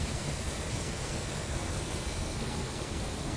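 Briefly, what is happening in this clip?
A rain-swollen waterfall pouring down a rock gorge and churning over boulders: a loud, steady rush of water.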